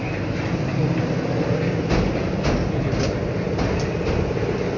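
Concrete mixer running with a steady low rumble, and several sharp knocks and clatters in the middle from concreting work.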